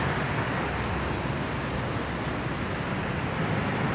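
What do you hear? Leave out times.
Steady rushing noise of the swollen river flowing fast past the embankment wall at high water.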